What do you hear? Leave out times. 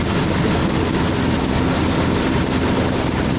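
Sailboat's auxiliary engine running steadily as the boat motors along, a constant drone, with wind noise on the microphone over it.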